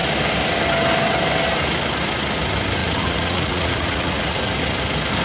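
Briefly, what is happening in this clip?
Mazda 3's 2.3-litre four-cylinder petrol engine idling steadily, heard from the open engine bay.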